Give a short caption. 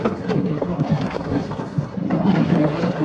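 Small waves lapping and slapping irregularly against the hull of a small boat on choppy water, with wind buffeting the microphone.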